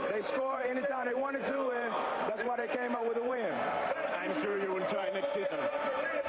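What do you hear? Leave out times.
A man speaking in a post-game interview: continuous talk over a steady background haze.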